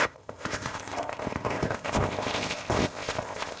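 Hands handling and opening a small cardboard trading-card box: rustling and crinkling with scattered sharp clicks and taps.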